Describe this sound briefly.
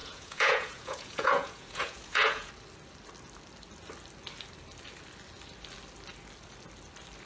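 Metal spoon clanking and scraping against a hot pan of sizzling pork sisig as it is scooped out.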